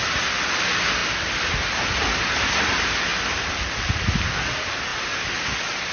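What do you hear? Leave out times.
Steady rain falling into a shallow puddle, a dense even hiss of small splashes.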